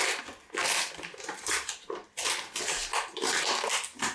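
Clear plastic packaging around a blanket crinkling as it is handled, in about five uneven bursts.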